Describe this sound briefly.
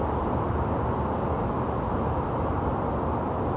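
Steady wind rushing over the microphone of an open-air ride seat held about 400 feet up a drop tower, an even low rumble with no change.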